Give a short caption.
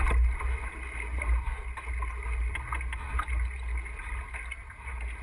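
Wind buffeting a bow-mounted camera's microphone as a sailboat runs under way, with water rushing along the hull and scattered sharp knocks.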